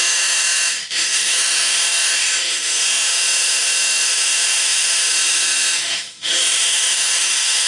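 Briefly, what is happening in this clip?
A few sharp snips of pliers cutting wire.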